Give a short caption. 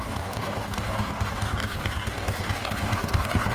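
A 4-inch scale Burrell steam traction engine under way.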